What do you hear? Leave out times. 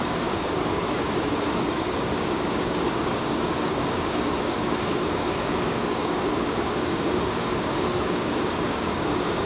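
TIG welding arc on cast iron, laying nickel filler rod onto a welded crack, a steady crackling hiss over the even hum of a fume extractor running.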